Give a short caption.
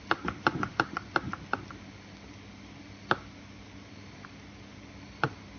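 A 2017 MacBook Pro knocking inside at the display hinge as the laptop is tilted from side to side.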